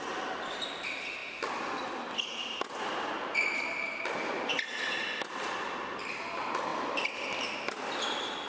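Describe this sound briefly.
Tennis rally on an indoor hard court: rackets striking the ball and the ball bouncing, sharp irregular hits echoing in the hall.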